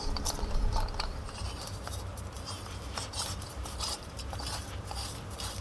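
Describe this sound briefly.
Small screw-on camping gas stove being fitted to its canister with scattered metal clicks and scrapes.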